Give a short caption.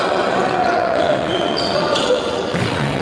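Live futsal play in a large indoor sports hall: players' voices shouting and calling over each other, with the ball thudding on the wooden floor as it is kicked and passed, all with hall echo.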